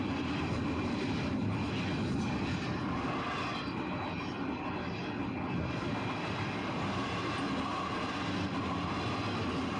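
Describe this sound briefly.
Double-stack container freight train rolling past, a loud, steady noise of its wheels on the rails.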